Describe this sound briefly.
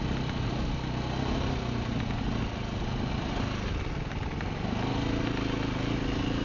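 Dirt bike engine heard from on the bike while riding, running the whole time with its pitch stepping up and down several times as the throttle is opened and closed.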